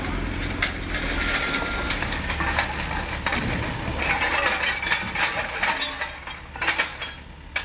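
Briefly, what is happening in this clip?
Caterpillar 428F backhoe loader's diesel engine running under load, with scattered knocks and cracking of debris as the bucket dumps rubble into a truck and shoves against a kiosk.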